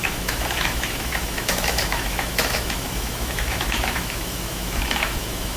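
Computer keyboard typing: a run of irregular key clicks that thins out near the end.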